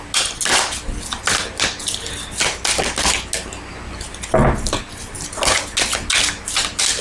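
An oracle card deck being shuffled by hand: a string of short, irregular card clicks and slaps, with one louder knock about four and a half seconds in.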